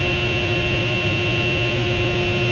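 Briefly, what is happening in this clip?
Table saw running freely between cross cuts, a steady motor whine made of several fixed tones.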